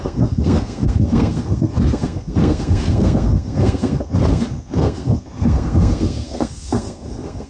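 Inflatable vinyl bunnies rubbing and squeaking as they are handled and pressed, in a fast, irregular run of short rubs and crinkles that dies away near the end.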